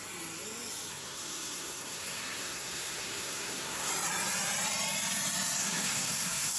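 Oxy-fuel torch flame hissing steadily as it heats steel horseshoes. It gets louder about four seconds in, as the flame comes back onto the shoe to melt on a Drill Tec traction rod.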